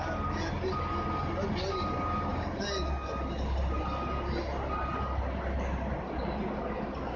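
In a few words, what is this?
warning beeper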